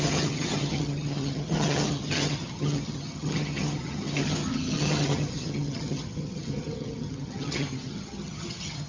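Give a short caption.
Inside an Alexander Dennis Enviro 400 double-decker bus on the move: a steady low engine and road rumble.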